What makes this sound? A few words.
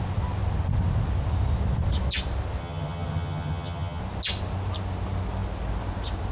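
mockingbird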